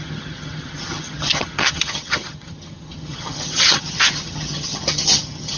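Husky puppy chewing and tearing at a cardboard box: short, irregular rips and crackles of cardboard, several in quick succession about one and a half seconds in and again from about three and a half seconds in.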